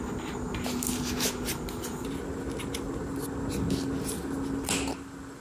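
Leather and foam being handled and trimmed by hand: faint rustling and a few soft ticks over a steady low hum, then one sharp scissor snip about four and a half seconds in.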